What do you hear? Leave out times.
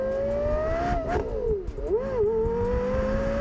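Porsche Carrera GT's 5.7-litre V10 accelerating hard.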